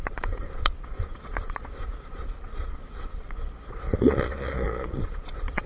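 Handling noise from an action camera strapped to a walking German shepherd: rustling and rubbing of the mount against fur and harness, with scattered sharp clicks and irregular thumps as the dog moves.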